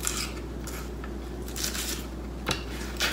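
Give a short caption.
Romaine lettuce being torn and handled for a salad: a string of short, crisp tearing and rustling sounds.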